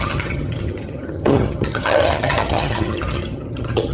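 A mixed drink being poured back and forth between a clear plastic cup and a blue tumbler, with a sharp knock about one and a half seconds in and a smaller one about half a second later.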